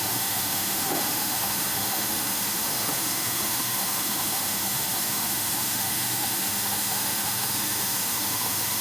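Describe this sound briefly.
Hoover Dynamic washing machine on a Delicate 40 wash, with a steady hiss of water running into the drum over a low hum and a few faint clicks.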